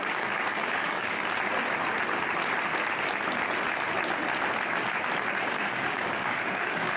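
Audience applauding, a dense, steady clapping that keeps up without letting off.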